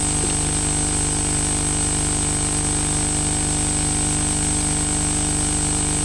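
Steady electrical hum and hiss with a thin high whine, unchanging throughout; no other sound stands out.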